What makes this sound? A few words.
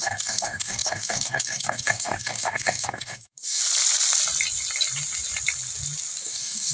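frying food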